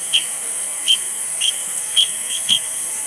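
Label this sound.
bird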